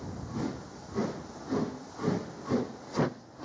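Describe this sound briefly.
Steam locomotive exhausting hard as it pulls a train away.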